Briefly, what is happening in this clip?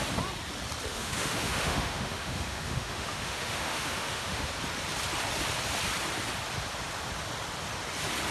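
Sea waves breaking and washing ashore in repeated swells, with wind buffeting the microphone.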